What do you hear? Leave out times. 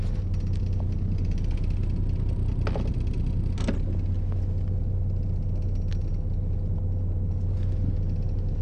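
Fishing boat's engine running at a steady low drone, with a few light clicks from the angler's handling of the tackle.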